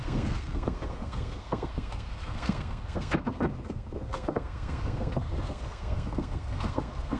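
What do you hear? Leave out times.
Wind buffeting the microphone over waves washing and splashing against a low wooden pier.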